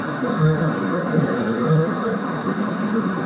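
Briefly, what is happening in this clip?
Steady electrical hum with one constant mid-pitched tone, over a low, uneven rumble that swells and fades.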